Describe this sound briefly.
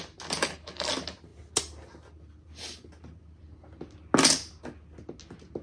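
Mahjong tiles clacking against each other and on the tabletop in irregular sharp clicks.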